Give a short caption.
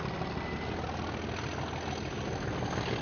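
A train running close by: a low rumble.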